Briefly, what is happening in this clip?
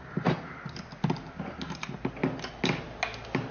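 The plastic housing of a partly disassembled Rode NT-USB Mini microphone is being handled, giving scattered clicks, taps and knocks.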